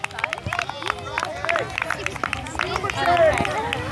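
Several distant voices of spectators and children chattering and calling over one another across an open field, with scattered sharp clicks at irregular intervals.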